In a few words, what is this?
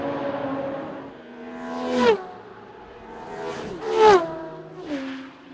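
race car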